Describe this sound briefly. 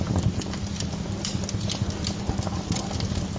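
Typing on a laptop keyboard, soft irregular key clicks, over a faint steady hum and a bed of low, uneven knocking.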